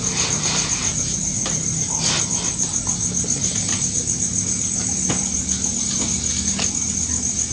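Crickets trilling steadily, a continuous high-pitched pulsing chirr, over a low hum and a few faint taps.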